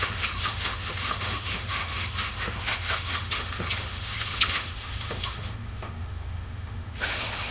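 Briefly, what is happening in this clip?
Wire whisk beating a thick roux-and-milk bechamel base in a stainless saucepan: rapid wet scraping and clicking against the pan over a steady low hum.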